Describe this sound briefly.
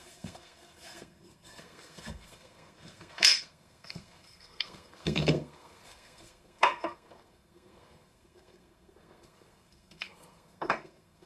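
Wood and hand tools being handled on a workbench.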